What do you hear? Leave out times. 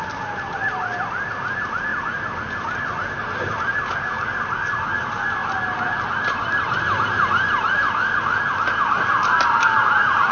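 Emergency vehicle sirens.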